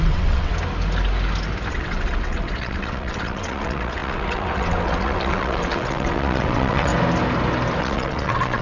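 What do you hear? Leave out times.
Used engine oil trickling and dripping into a metal bucket as the oil filter is unscrewed, over a steady low rumble.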